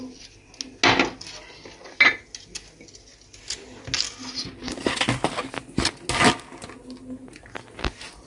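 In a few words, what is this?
griddle sizzle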